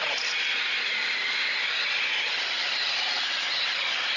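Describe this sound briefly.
Corded rotary polisher running with a wool pad buffing medium compound into oxidized fiberglass gel coat.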